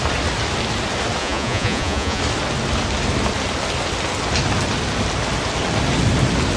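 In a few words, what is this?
thunderstorm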